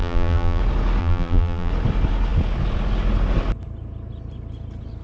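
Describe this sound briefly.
Vehicle driving on a rough dirt track: loud engine and road rumble with scattered knocks from the bumps.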